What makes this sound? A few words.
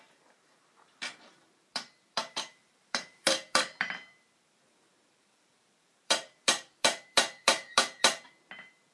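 hammer and anvil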